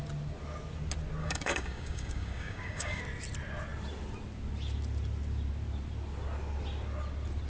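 Two sharp taps, a third of a second and one and a half seconds in, with a few faint clatters after them, as a knife and succulent cuttings are handled on a wooden board table. A steady low rumble runs underneath.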